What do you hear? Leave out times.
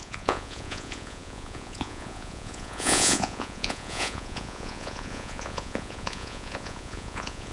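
Close-miked eating sounds: chewing, and wooden chopsticks clicking and scraping against a plastic takeout tray while picking up sauced fried chicken and stirring thick jjajang noodles.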